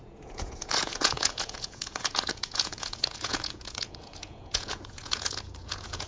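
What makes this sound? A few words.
foil wrapper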